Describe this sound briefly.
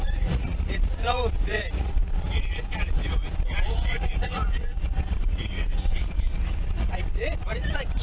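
Steady low rumble of a car driving, heard from inside the cabin, with indistinct voices over it.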